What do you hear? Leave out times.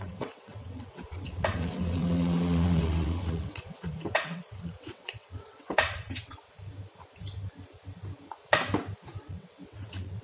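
Close-up eating sounds of a napa cabbage pancake being chewed: soft wet chewing and mouth noises with a few sharp clicks.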